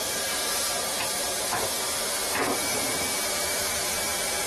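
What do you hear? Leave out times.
Hand-held hot-air welding gun blowing steadily with a faint motor whine while heat-welding TPO roofing membrane, with a few light knocks.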